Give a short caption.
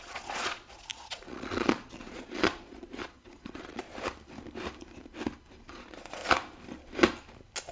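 Close-up crunching and chewing of a mouthful of powdery refrozen humidifier frost from a deep freezer: a steady run of small crackles with louder crunches here and there.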